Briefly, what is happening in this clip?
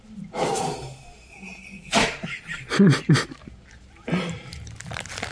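Handling noise: rustling and scraping, with a few sharp knocks.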